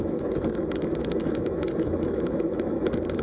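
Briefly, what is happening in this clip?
Steady wind rush over a bike-mounted camera's microphone, mixed with road-bike tyres on tarmac.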